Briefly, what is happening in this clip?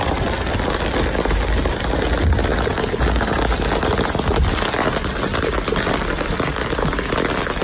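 Dense pattering of many small drops, like rain falling on a hard surface.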